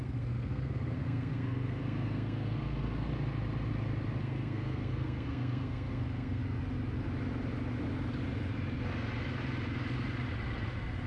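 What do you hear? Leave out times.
ATV engine running steadily, its pitch rising and falling a little with the throttle.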